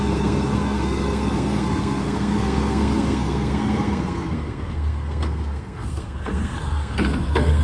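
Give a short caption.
Autocar ACX garbage truck with a Heil front-loader body and Curotto-Can arm.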